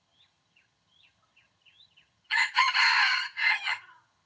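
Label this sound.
rooster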